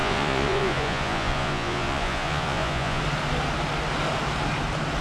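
Steady seaside ambience: a continuous wash of surf and wind noise under a low, even engine hum, with faint distant voices.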